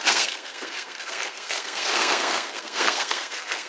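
Thin white wrapping paper crinkling, rustling and tearing as it is pulled open by hand, in a steady run of crackly rustles.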